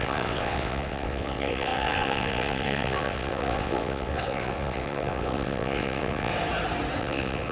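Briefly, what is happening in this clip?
Badminton rackets striking a shuttlecock in a doubles rally.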